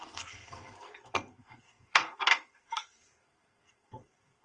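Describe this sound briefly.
Kitchenware handling: a glass jar knocked down on a wooden board, its lid scraped loose, and a steel spoon clinking against the glass and a ceramic bowl in a quick run of sharp clicks.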